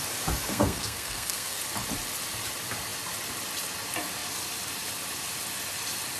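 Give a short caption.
Dark sauce sizzling steadily in a shallow pan with pieces of green vegetable, stirred with wooden chopsticks that click lightly against the pan now and then.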